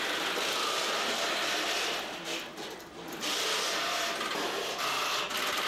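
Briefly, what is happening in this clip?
Tesla P51 electromechanical telephone exchange in operation: banks of relays and switches clicking and clattering continuously in a dense chatter, easing off briefly a few times.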